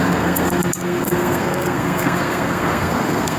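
Small metal clicks of the SOG Crosscut multi-tool's blades and tools being folded shut, with one sharper snap about half a second in, over steady background noise.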